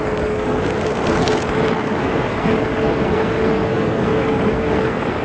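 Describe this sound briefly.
Model airplane's nose propeller and motor running steadily, heard from the onboard camera, with a steady whine over the noise.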